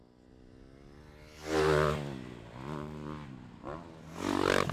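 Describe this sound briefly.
Several dirt bikes revving hard over jumps, engine pitch rising and falling.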